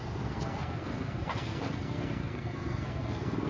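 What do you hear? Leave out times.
Motorcycle engines running at low speed, with a steady low rumble, as bikes roll in and idle.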